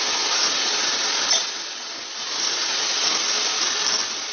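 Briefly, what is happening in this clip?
Electric hand mixer running, its beaters whirring through thick cake batter.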